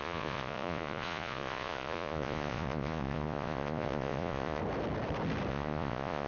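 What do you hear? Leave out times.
Continuous heavy rumble of naval bombardment, gunfire and explosions merging into one dense roar.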